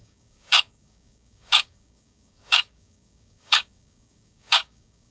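Clock ticking: five sharp ticks, one a second, with silence between them.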